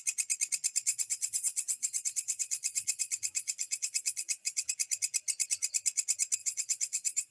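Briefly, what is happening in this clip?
Walang kecek katydid (green bush cricket) calling: a fast, steady train of shrill dry ticks.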